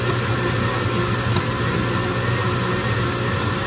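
Countertop glass-jar blender running steadily with a low hum, blending ice cream, milk and cream cheese into a milkshake.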